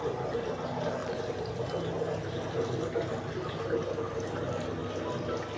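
Singer 9 kg fully automatic top-load washing machine filling its drum with water at the start of a wash cycle: a steady rush of incoming water.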